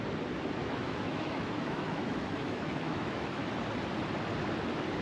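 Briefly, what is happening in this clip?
Rushing water of a rocky brook, a steady hiss that grows gradually louder.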